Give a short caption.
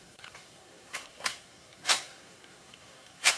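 Green banana leaves being torn and their stems snapped by hand, giving irregular sharp cracks, some single and some in quick pairs or clusters. A faint high chirp repeats steadily behind them.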